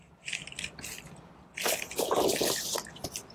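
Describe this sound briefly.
Vinyl LP paper sleeves and cardboard album jackets being handled.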